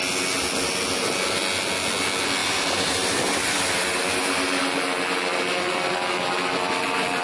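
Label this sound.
paramotor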